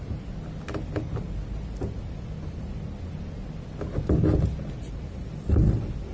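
Hand embroidery: a needle passed through taut fabric and metallic gold thread drawn after it, heard as a few faint ticks, a short rustle, and a louder soft thump near the end.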